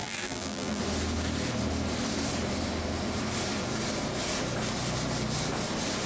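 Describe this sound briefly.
Handheld whiteboard duster rubbing across a whiteboard in soft, repeated strokes, wiping off marker writing.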